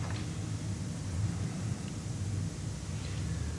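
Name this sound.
vehicle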